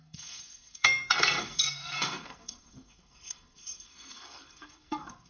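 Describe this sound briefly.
Spruce shoots being tipped into a pot on a wood-burning stove and stirred.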